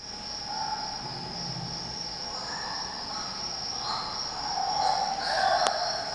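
Steady high-pitched insect trill, of the kind crickets make, with fainter wavering sounds lower down that swell a little near the end.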